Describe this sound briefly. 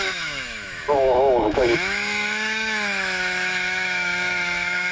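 Gas-powered saw running at high speed.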